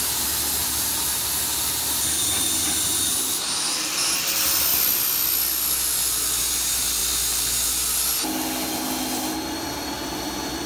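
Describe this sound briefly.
A cordless drill spins a steel snowmobile drive-sprocket shaft in pillow-block bearings as a makeshift lathe while a grinder grinds the shaft down to size, a steady power-tool noise that shifts in character a few times.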